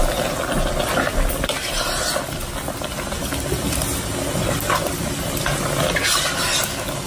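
A plastic spoon stirring fresh spinach into a pot of soup: scraping and sloshing, with short knocks of the spoon against the pot, over a steady low rumble.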